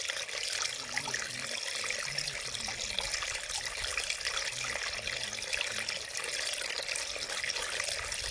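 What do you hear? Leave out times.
Small mountain stream trickling and babbling over rocks, a steady, even rush of water.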